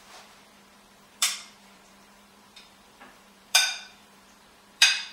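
Metal spoon clinking against a glass serving bowl while scooping fruit salad out of it: three sharp, ringing clinks about a second apart, with a couple of faint ticks between.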